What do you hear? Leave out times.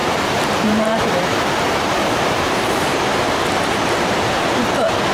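Steady outdoor rushing noise in forest, with a few sharp clicks.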